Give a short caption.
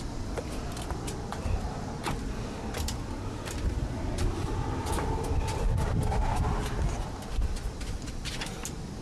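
Footsteps and handling noise from a hand-held phone camera while walking outdoors: scattered clicks and knocks throughout.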